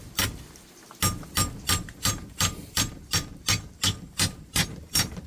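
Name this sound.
hammer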